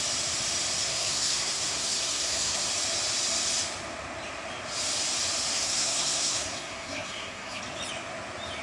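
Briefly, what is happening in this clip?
WAG-7 electric locomotive moving slowly, with a steady loud hiss and whine from its cooling blowers; the high part of the hiss drops out briefly a few times.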